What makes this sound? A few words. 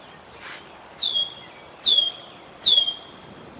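bird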